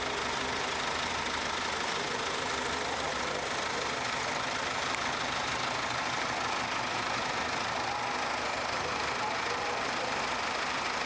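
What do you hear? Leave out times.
Classic cars passing one after another, their engines running, over a steady background of idling engines.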